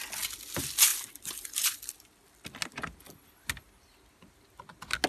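Handling noise of a portable EV charger's cable and connector being plugged into the car: a series of irregular clicks and knocks, roughly one a second, with rustling between them.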